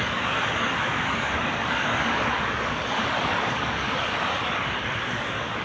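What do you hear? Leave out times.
Steady road traffic noise, a continuous hum of cars with a few passing vehicles swelling slightly louder now and then.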